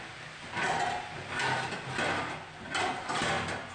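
Steel kitchenware clanking: about half a dozen sharp knocks and clatters, one with a brief metallic ring, as a steel plate is handled to cover the kadhai.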